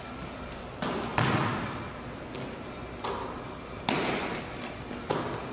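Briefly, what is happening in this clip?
Basketball shots and bounces: the ball striking the rim and backboard and bouncing on the hardwood gym floor, a string of sharp knocks that ring on in the large hall.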